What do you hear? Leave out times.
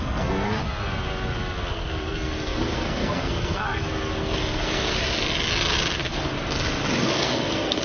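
Dirt bike engine running on the move, its pitch rising and falling through throttle changes, with several short sharp revs, over a low rumble of wind on the microphone.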